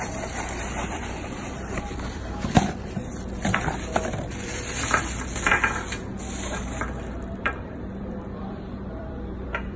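Cardboard parts boxes and a plastic bag being handled: irregular rustling and light knocks, over a steady hiss and low hum.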